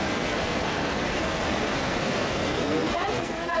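Steady rushing of a waterfall, with a person starting to speak near the end.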